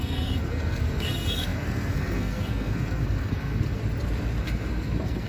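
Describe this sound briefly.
Steady low rumble of a moving vehicle's engine and road noise heard from inside.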